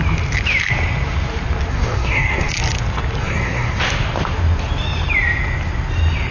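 Outdoor ambience: short high chirps that fall in pitch, repeated every second or two, over a faint steady high whine and a low rumble. A few sharp clicks come through, the loudest about a second in.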